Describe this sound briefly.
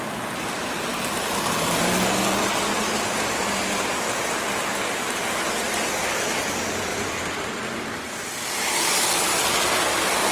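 Lionel O gauge model train running on its track.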